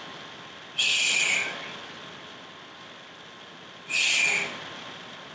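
Two sharp hissed exhales, a 'shh' breathed out through the mouth, about half a second in and again about three seconds later, each lasting under a second: breathing out on the effort of each leg lift.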